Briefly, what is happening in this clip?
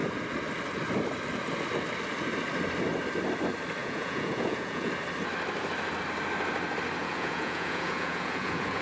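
Kubota DC-105X rice combine harvester running under load as it cuts and threshes rice: a steady mechanical drone from its diesel engine and threshing works.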